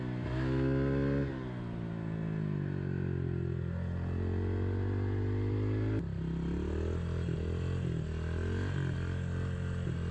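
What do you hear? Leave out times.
Honda CRF110F pit bike's small single-cylinder four-stroke engine on its stock exhaust, ridden at speed.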